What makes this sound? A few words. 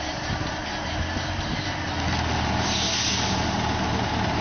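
truck engine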